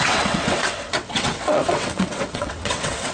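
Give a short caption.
Cardboard mailer box being handled and opened, with scattered crackling and rustling of cardboard and paper and a few light taps.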